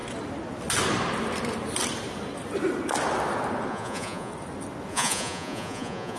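Honor guard rifle drill: four sharp, separate knocks and slaps of rifles being handled and struck, about a second apart at first, the loudest about three seconds in, each echoing in the large stone hall.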